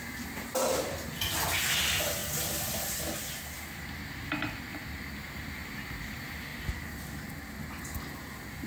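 A hard knock, then liquid pouring and splashing for about two and a half seconds, fading out. Later a light click and a small knock.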